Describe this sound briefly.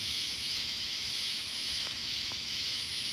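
A steady, shrill chorus of night insects.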